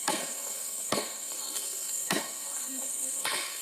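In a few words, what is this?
wood chopping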